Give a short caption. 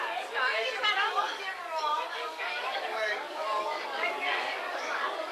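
Several people talking over one another at a dinner table, with the chatter of a busy restaurant dining room behind, a steady murmur of overlapping voices.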